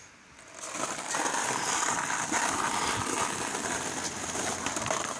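Skateboard wheels rolling on pavement, starting up about a second in, with one sharp clack of the board near the end from a moving ollie.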